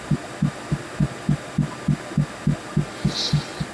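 Fingertips tapping on the collarbone in EFT tapping: faint, soft thumps in a steady rhythm of about three a second.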